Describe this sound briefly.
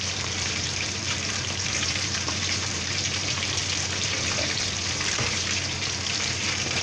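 Chicken wings deep-frying in hot oil in a wok: a steady, crackling sizzle, with a metal ladle stirring the pieces through the oil.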